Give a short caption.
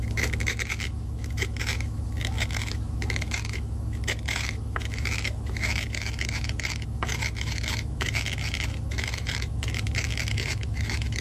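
A pestle scraping and grinding dry instant noodles in a wooden mortar, in quick repeated strokes with short pauses between them, crushing the noodles fine.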